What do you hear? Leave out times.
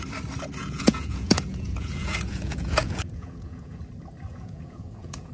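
A stone pestle pounding peppercorns in a stone mortar.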